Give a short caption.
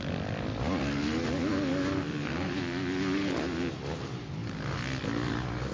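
Suzuki motocross bike's single-cylinder four-stroke engine revving hard under throttle, its pitch climbing and dropping again and again as it is ridden.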